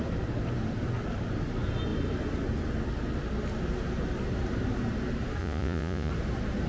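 Steady low rumble of motor traffic on a city street, with no sudden events.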